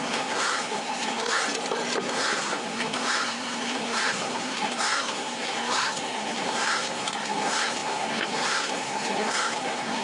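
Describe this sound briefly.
Homemade foundry sand muller running, mixing green sand with clay and water.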